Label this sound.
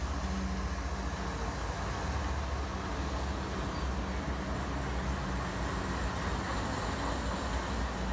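freight train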